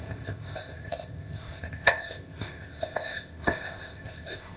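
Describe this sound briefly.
Wooden pestle pounding in a clay som tam mortar.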